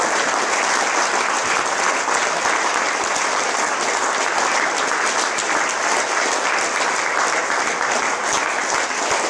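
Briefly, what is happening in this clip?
An audience applauding: many hands clapping steadily, starting suddenly as a thank-you speech ends.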